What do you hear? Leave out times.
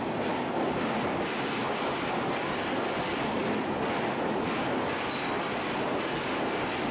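Bombardier R142 subway train rolling past close by as it enters the station, a steady loud rush of running noise with its wheels clicking over the rail joints again and again.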